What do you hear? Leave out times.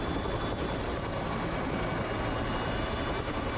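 Helicopter hovering, heard from its open cabin door: rotor and turbine engines running steadily with heavy wind rush.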